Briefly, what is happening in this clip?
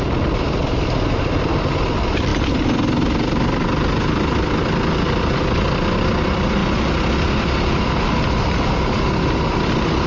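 Yamaha WR250F dirt bike's single-cylinder four-stroke engine running at a steady pace while riding along a gravel track, with no big revs, heard from the bike's own camera amid wind and road noise.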